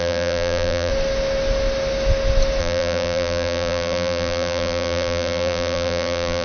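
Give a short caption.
A steady single-pitched electrical whine over hiss and low rumble.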